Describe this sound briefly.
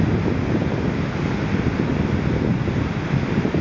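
Gariep (Orange) River whitewater rushing steadily through a narrow channel between granite boulders, a continuous loud churn with no let-up.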